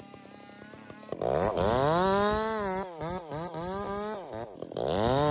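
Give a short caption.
Two-stroke chainsaw cutting into a cottonwood trunk, running at high revs with its pitch wavering up and down as the chain loads in the cut.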